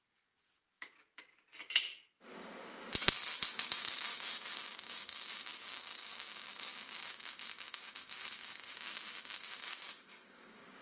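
A few light clinks of steel parts being handled, then a MIG welding arc crackling and sizzling steadily for about seven seconds before it cuts off, leaving a faint hiss.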